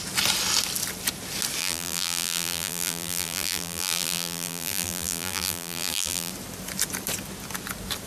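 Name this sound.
slime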